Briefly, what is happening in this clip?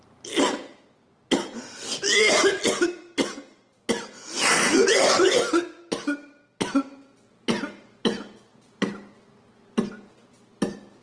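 A man coughing hard after a hit of smoke: several long coughing fits.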